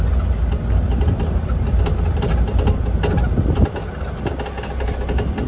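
Ride inside a moving vehicle: a steady low engine and road rumble with frequent rattles and knocks. The deepest rumble eases a little about four seconds in.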